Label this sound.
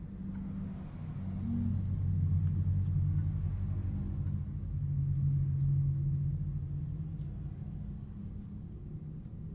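vehicle engine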